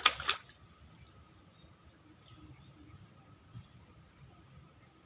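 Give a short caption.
Steady high insect buzz, with a few brief splashes and rustles of a person wading in shallow water among reeds.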